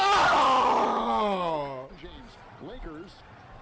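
A man's loud, drawn-out yell of dismay, one long voice falling steadily in pitch for about two seconds before it breaks off.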